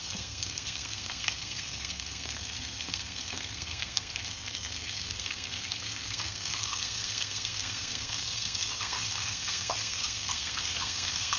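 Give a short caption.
Minced pork sizzling in hot oil with fried garlic in a non-stick pan, stirred and broken up with a wooden utensil that lightly taps and scrapes the pan.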